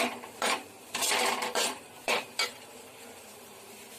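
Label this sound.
spoon stirring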